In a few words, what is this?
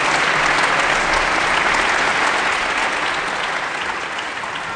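applause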